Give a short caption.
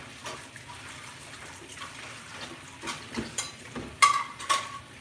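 A metal frying pan and spoon being washed in a sink under a running tap.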